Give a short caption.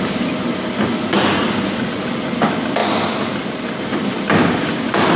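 Repeated sharp knocks as a plastic front lip spoiler on a BMW E30 is struck and pushed by gloved hands into its clips along the underside of the front bumper. The knocks come irregularly, often two or three in quick succession, over a steady background hum.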